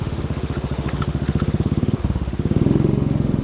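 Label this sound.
motorcycle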